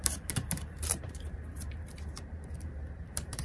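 Scattered light clicks and crackles of plastic shrink wrap being cut and peeled with a knife along the edge of a cardboard box, about seven sharp ticks spread irregularly.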